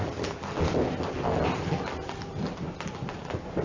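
Soft, irregular thumps and rubbing of a toddler climbing and sliding on an inflated vinyl bouncy house.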